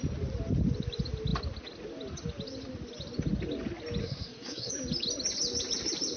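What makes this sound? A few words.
pigeon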